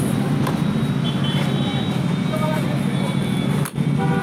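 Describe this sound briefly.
Steady low rumble of background noise with faint voices, and a few sharp clicks from plastic pencil boxes being handled.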